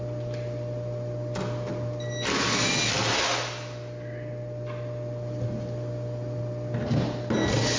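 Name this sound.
power drill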